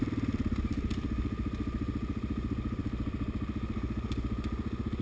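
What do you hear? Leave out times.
ATV engine running steadily while riding over rough ground.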